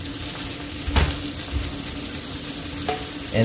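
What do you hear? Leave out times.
Pan of hot sake sauce sizzling steadily as the sauce is spooned over the fish.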